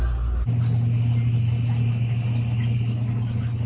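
A steady low hum that sets in about a second in, under faint soft rubbing and dabbing from a makeup sponge on skin as concealer is blended.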